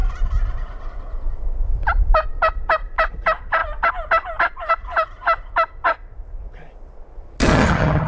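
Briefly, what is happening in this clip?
Turkey calling in two quick runs of repeated notes.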